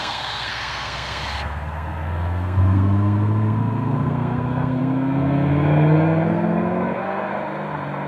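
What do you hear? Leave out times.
Sports car engines revving and accelerating away on a wet road, pitch climbing through each gear, with tyre hiss on the wet tarmac.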